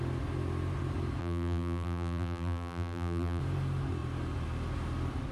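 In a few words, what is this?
car engine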